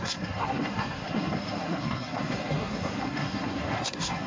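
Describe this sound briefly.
Ivatt Class 2 steam tank locomotive and its coaches running past at a steady pace.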